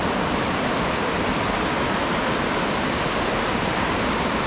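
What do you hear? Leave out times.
Rushing river water: a steady, even rush of moving water that does not let up.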